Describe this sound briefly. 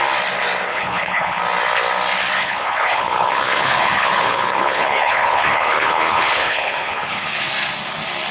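Brush cutter's small engine running, its speed wavering up and down.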